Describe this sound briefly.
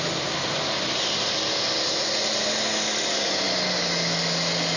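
Turbocharged diesel engine of an International super farm pulling tractor running at full throttle down the track.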